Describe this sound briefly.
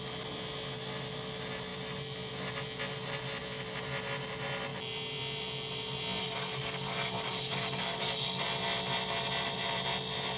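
TIG welding arc on 2 mm AMG aluminium-alloy sheet at about 44 amps, with filler rod fed in: a steady humming hiss that runs without a break.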